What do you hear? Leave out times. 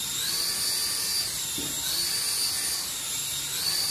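Small propeller motors of a Force1 Orbiter flying orb toy whining at a high pitch.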